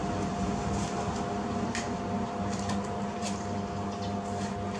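A steady machine hum with a constant low drone and a fixed higher tone over a hiss, broken by a few light clicks, one about two seconds in and one near the end.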